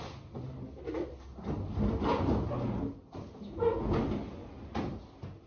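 Belongings and cardboard boxes being handled and set down, with rustling and a series of knocks and bumps. The loudest bump comes right at the start, close to the microphone.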